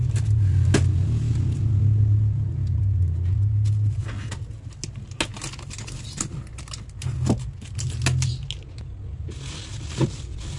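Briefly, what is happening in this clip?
Handling of a new refrigerator's interior.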